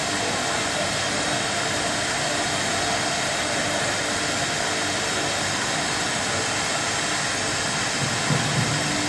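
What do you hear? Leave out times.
Jam bottling line machinery running: a steady, loud rushing drone from the conveyors and equipment.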